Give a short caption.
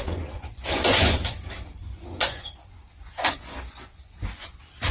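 Irregular knocks and clatters of things being handled in a workshop.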